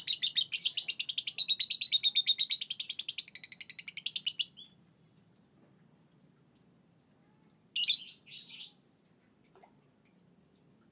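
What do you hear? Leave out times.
Young Fischer's lovebird singing.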